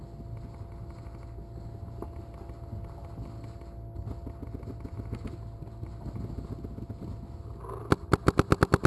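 Paintball marker firing: a single shot about seven and a half seconds in, then a rapid string of about eighteen shots at roughly nine a second.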